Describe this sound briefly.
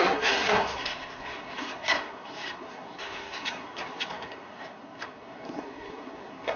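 Thin aluminum sheet-metal false spar being slid and pressed into place against wing ribs by hand.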